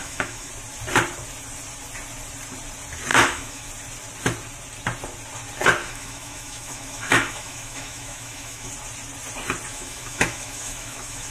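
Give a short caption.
Kitchen knife cutting a red bell pepper on a plastic cutting board: single knocks of the blade on the board at irregular intervals.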